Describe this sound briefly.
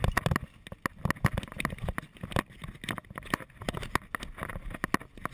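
Trek Cobia mountain bike descending a rough dirt trail at speed: constant rattling and knocking of the bike over bumps and roots, with the tyres on dirt and gravel and wind rushing over the microphone.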